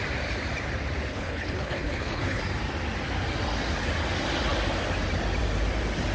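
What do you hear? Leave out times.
City traffic at a tram junction: trams and cars passing, making a steady low rumble with faint rising and falling whines.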